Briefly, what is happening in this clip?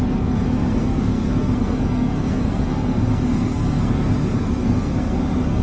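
Inside a Tatra T3SUCS tram standing at a signal: the steady hum of its onboard electrical equipment.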